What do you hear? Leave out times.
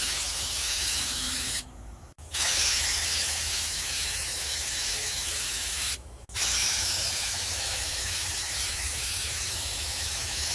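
Air spray gun with a metal cup below it spraying a coat of finish onto carved wood.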